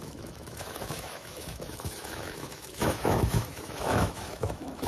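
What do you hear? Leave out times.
Plastic and paper packaging crinkling and rustling in irregular bursts as it is torn open and handled.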